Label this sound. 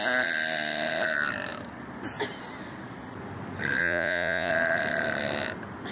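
burp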